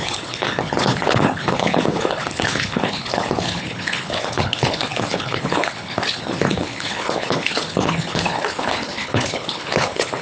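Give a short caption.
Rain falling, heard as a dense, irregular crackle of sharp drop taps close by.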